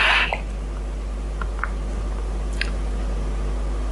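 Hiss of an e-cigarette dripper being drawn on at 30 watts, air rushing through its airflow over the firing coil. It stops about half a second in with a short click, and a few faint ticks follow over low room noise.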